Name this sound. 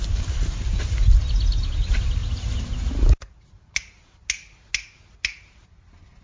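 clicks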